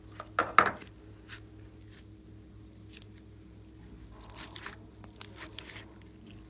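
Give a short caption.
Hands handling and opening a small plastic case close to the microphone.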